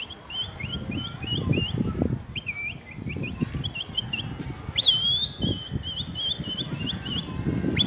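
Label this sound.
whistling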